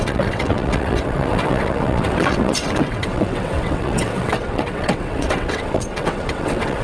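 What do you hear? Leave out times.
Narrow-gauge steam locomotive rolling along, its wheels running on the rails with a steady rattle and clank from the coupling rods and valve gear, broken by irregular sharp clicks.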